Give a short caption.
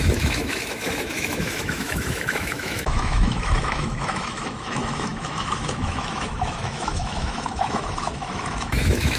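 Rinse water sloshing inside a Mercedes W126 fuel tank as it is rocked and tipped, pouring and trickling out as the tank is drained.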